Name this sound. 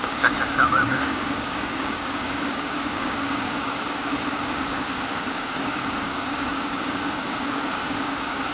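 shovel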